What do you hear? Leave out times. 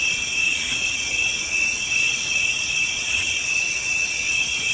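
Night chorus of crickets: several high-pitched, steady trills layered together.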